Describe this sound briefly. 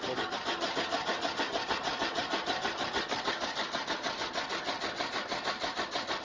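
Bicycle-driven chaff cutter (fodder chopper) with a large flywheel running steadily.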